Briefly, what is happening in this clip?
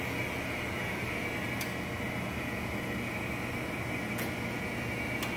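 Steady hum of elevator machine-room equipment running.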